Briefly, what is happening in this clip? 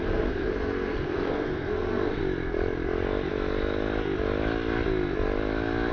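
Kawasaki KLX110 pit bike's small four-stroke single running under way.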